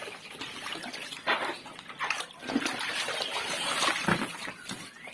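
Water splashing and sloshing in a shallow inflatable paddling pool as children thrash and play, with several sharp splashes and a few short vocal noises.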